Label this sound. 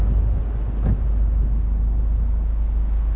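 car engine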